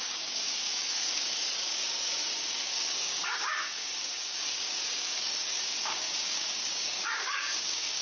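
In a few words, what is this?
vacuum cleaner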